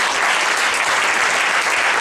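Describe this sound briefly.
Theatre audience applauding: dense, steady clapping from many hands that holds at an even level throughout.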